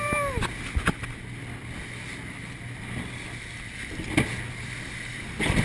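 A rigid inflatable boat runs fast through choppy sea, with a steady engine drone and rushing wind and water. The hull slams into waves about a second in, again about four seconds in, and hardest near the end, as spray bursts over the bow. Right at the start a brief voice cries out, rising and falling.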